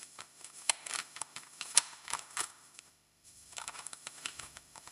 Sound effects > Human sounds and actions
OBJECTFashion makeup cloth disaster looking makeup bag NMRV FSC2
Looking inside of a makeup bag Makeup unorganized and desperate movements
Bag, Heavy, makeup